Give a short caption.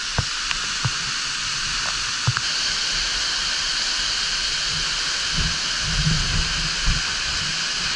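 Rushing water of a canyon stream and waterfall, a steady hiss.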